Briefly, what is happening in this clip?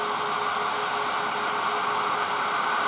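Boeing 737-8's CFM LEAP-1B jet engines running at taxi power: a steady rushing whine with a humming tone underneath, growing gradually louder as the jet taxis closer.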